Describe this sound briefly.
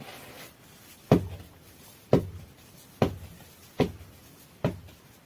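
Bread dough being slapped and pressed by hand onto a floured board.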